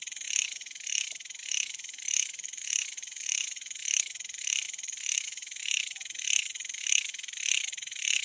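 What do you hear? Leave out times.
Katydid (long-horned grasshopper) singing.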